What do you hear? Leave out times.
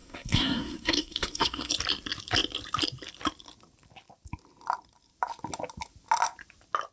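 Close-miked chewing of a big mouthful of burger: wet, crackly chewing in several spells with short pauses between them.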